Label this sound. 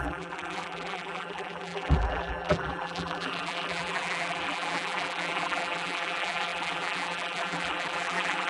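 cordless drill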